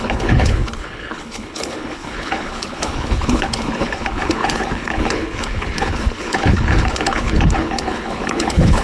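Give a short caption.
Mountain bike being pedalled up a steep, root-covered singletrack climb.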